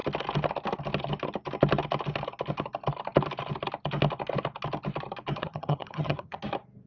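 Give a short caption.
Fast, continuous typing on a custom keyboard with Gateron Silent Brown switches in a wooden case, at about 113 words a minute: a dense patter of damped keystrokes, picked up through an earphone microphone.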